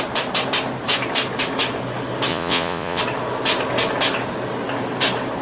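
Pump bottle of Avon makeup setting spray spritzed over and over: short, quick hisses, several a second at first, then more spaced out.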